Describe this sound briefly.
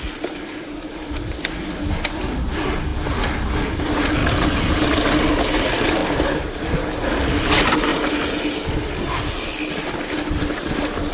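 A mountain bike rolling along a dirt trail: tyre noise and a low rumble, with a steady hum and frequent short knocks and rattles as the bike goes over bumps.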